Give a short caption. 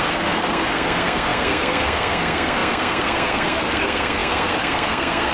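Shallow river running: a steady, even rush of flowing water.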